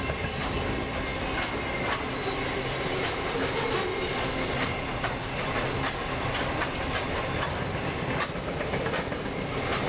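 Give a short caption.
Freight train's container and flat wagons rolling past at speed, the wheels clicking steadily over the rail joints.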